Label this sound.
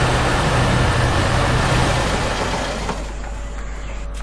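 car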